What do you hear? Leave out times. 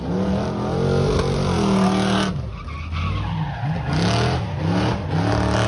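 Vehicle engines revving hard, their pitch rising and falling again and again over a steady rushing noise.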